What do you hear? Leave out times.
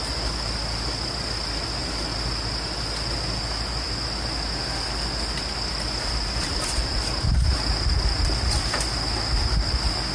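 Steady high-pitched insect chorus, a continuous trilling hum typical of crickets.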